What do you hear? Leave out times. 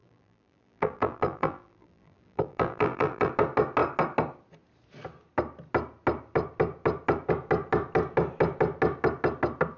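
A steel chisel being tapped with a mallet to chop out a recess in an oak tabletop for a wood patch.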